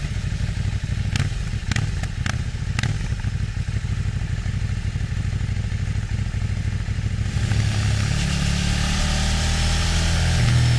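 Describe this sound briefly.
KTM 790 Duke's LC8c parallel-twin engine with its stock exhaust, heard onboard while riding.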